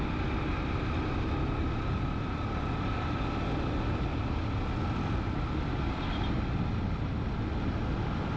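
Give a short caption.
Steady rumble of a vehicle travelling along a town road.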